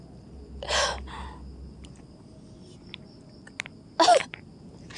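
A woman's forceful breathing: a hissing exhale about a second in, then a loud, voiced, cough-like gasp a little after four seconds and another short breath near the end, with a few sharp clicks between.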